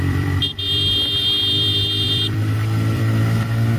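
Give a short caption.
TVS Raider 125's single-cylinder engine running hard under acceleration.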